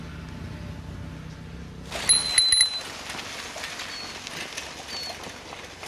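A bicycle bell rung several times in quick succession, loud and metallic, about two seconds in, over a faint outdoor haze with a few brief high pips later. A low steady rumble comes before it.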